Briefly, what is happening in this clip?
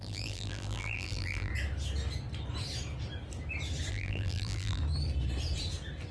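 Close-miked eating sounds: wet chewing, lip smacks and small mouth clicks from eating rice and curry, over a low steady hum.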